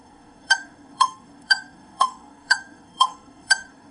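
Metronome at 60 subdivided into eighth notes, clicking twice a second in an alternating higher and lower "tick-tock". The tick marks the quarter-note beat and the tock the eighth note between. The clicks start a little under a second in.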